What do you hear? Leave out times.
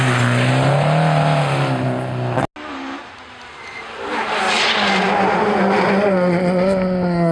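Rally cars at full throttle on a closed road stage, the engines revving up and falling back through gear changes as they approach and pass. The sound breaks off abruptly several times between joined clips.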